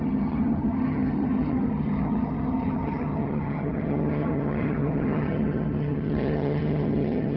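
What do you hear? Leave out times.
An airplane passing overhead.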